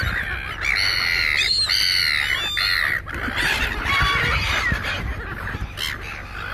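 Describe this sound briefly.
A flock of gulls calling, with many harsh squawks overlapping into a steady clamour.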